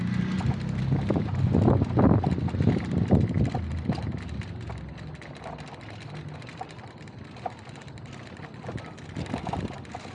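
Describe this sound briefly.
Street noise heard from a moving bicycle.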